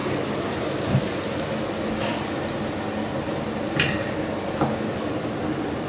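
Tomato and spice masala frying in oil in a non-stick frying pan, a steady sizzle, just after red chilli powder has gone in. A few light knocks sound over it.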